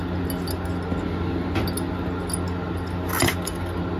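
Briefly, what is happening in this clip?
Pliers straightening the metal pins of a pinball plasma display: a few faint, scattered metallic clicks and taps.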